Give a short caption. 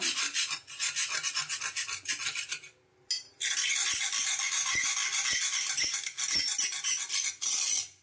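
Rapid, harsh scraping strokes of a hand-held tool along the crusted edge of a black kitchen countertop, scraping off built-up grime. The scraping comes in long runs broken by a few short pauses.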